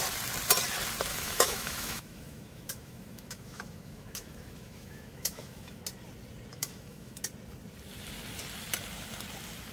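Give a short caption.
Goat head meat frying in a metal kadhai over a wood fire: a steady sizzle, with sharp clicks and scrapes of a metal spatula against the pan as it is stirred.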